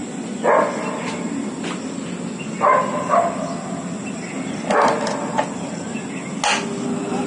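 A dog barks in the background about every two seconds, single short barks. Near the end a sharp click, the wall switch being flipped, and the Lazer table fan's motor starts up with a low hum and a rising whine as the blade gathers speed.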